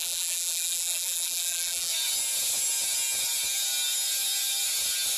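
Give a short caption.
Makita GA4040C 100 mm variable-speed angle grinder cutting through a steel section with an abrasive disc: a loud, steady, high, hissing grind of the disc biting into the metal.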